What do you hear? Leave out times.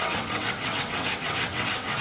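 A handsaw cutting through a small hardwood block.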